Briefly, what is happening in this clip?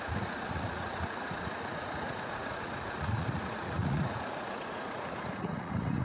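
Level crossing warning alarm sounding steadily while the barrier is down and the red lights flash.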